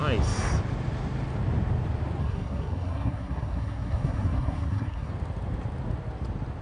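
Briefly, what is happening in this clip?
Motorbike engine running steadily while riding.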